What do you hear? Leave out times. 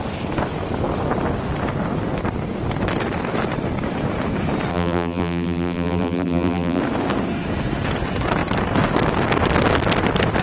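Wind buffeting the microphone on a moving motor scooter, over the steady running of scooter engines in traffic.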